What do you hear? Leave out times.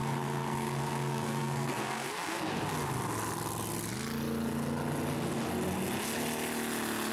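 Drag race car engine running hard at the starting line.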